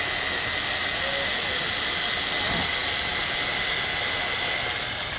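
Construction machinery running steadily, with a constant high whine over a loud rushing noise. It fades near the end.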